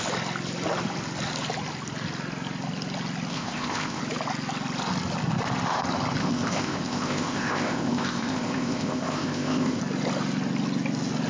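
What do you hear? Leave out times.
Small waves lapping against a pebbly lakeshore, with many little splashes and a few sharper ticks.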